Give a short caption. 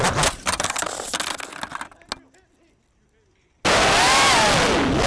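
Racing drone motors whining at a steady pitch.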